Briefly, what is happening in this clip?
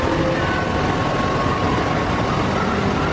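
Steady rushing of the Rain Vortex, a tall indoor waterfall pouring from a glass dome into a pool below, with a few faint held tones over it that come and go.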